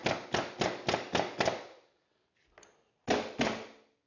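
Pneumatic underlayment stapler driving staples into plywood underlayment: a quick run of about seven sharp shots, roughly four a second, then after a pause two more about three seconds in.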